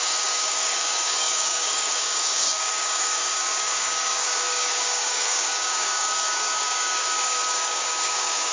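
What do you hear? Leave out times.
Corded electric drill running at a constant speed with a steady whine, driving a drill-bit grinding-stone attachment while a kitchen cleaver's edge is ground on it.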